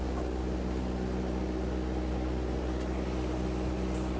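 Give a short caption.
A machine running steadily: a constant low hum with a noisy rush over it, with no change in speed.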